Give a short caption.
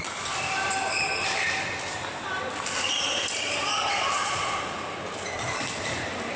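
Badminton hall ambience during doubles play: shoes squeaking on the court mats and rackets striking shuttlecocks, over a steady murmur of voices echoing in the large hall.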